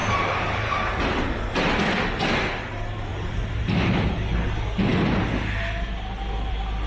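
Several heavy bangs, a quick cluster about two seconds in and two louder single ones near four and five seconds in, over a steady low hum.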